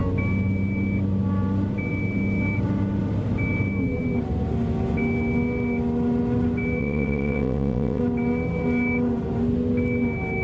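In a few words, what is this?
haul truck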